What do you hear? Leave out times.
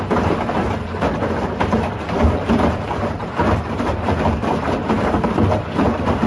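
Bosch Series 6 i-DOS front-loading washing machine in its wash phase: the drum turns, tumbling the load of underwear and socks through water with continual sloshing and splashing over a low, steady motor hum.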